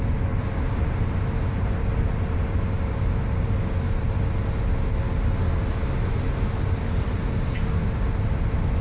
XinShou Park, Taipei City - in the Park
Environmental sounds, Traffic Sound, Birds
Zhongshan District, Taipei City, Taiwan, April 2014